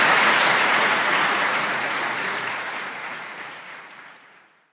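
Audience applauding, the applause fading out steadily until it is gone near the end.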